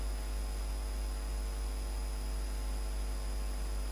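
Steady low mains-type electrical hum with faint hiss and a thin, steady high whine: the recording microphone's background noise, with nothing else happening.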